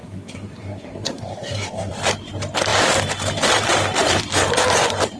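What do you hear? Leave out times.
Crumpled packing paper stuffed inside a new sports shoe crinkling as hands grip and work at it in the shoe box.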